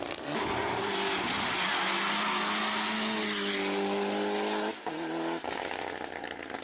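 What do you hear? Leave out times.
Mitsubishi Lancer Evolution rally car's turbocharged four-cylinder engine revving hard, its pitch climbing and dropping through gear changes. It comes in several short passes with abrupt cuts between them.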